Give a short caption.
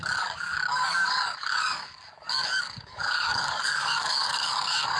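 A flock of cranes calling as it flies over: many overlapping calls that run on almost without a break.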